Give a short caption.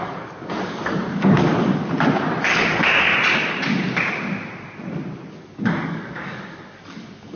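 Table tennis rallies: the ball clicking sharply and quickly back and forth off the bats and the table, in quick runs of hits broken by pauses between points.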